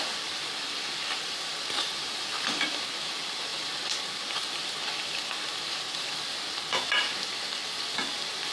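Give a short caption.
Potato bread rolls deep-frying in hot oil in a kadhai: a steady sizzle.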